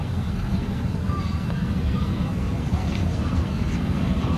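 Distant low rumble of NSWGR 59 class 2-8-2 steam locomotive 5910 working a loaded cement train, with small birds chirping now and then over it.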